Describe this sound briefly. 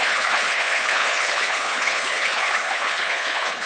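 An audience applauding, steady and loud.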